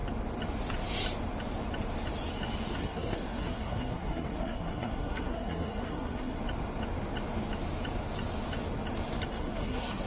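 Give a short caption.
Car turn-signal indicator ticking steadily inside the cabin over low engine and road noise.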